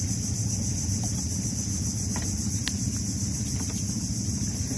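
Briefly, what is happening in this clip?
Steady, high-pitched insect buzzing, a chorus of crickets or cicadas, over a low steady hum.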